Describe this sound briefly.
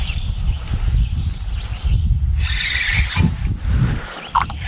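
A hooked bass splashing at the surface as it is reeled in toward a kayak, over a steady low rumble on the microphone.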